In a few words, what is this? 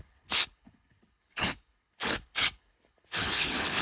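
compressed air can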